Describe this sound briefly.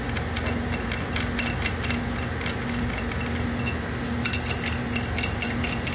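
Light metallic clicking and clinking of hand tools and small engine parts, in quick runs, over the steady hum of a fan.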